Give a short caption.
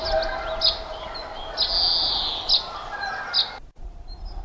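Nature ambience of many birds chirping and calling, over a low rumble and a soft tone that slowly rises and falls.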